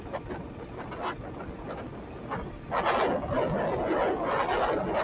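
Motorcycle engine running steadily while under way, with rushing wind and road noise on the bike-mounted microphone. The rushing gets much louder from about two and a half seconds in and stays loud until near the end.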